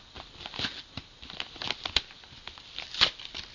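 A shipping package being opened by hand: irregular crinkling, rustling and tearing of the packaging, with a louder sharp rip about three seconds in.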